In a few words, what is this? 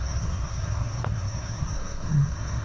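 golf putt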